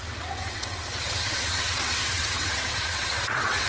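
Garlic paste sizzling in hot ghee with browned onions in a wok, the frying hiss growing louder about a second in. A brief louder knock near the end.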